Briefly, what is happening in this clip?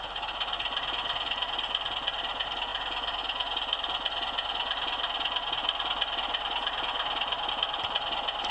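OO scale model train running along the track, heard from a camera car riding on it.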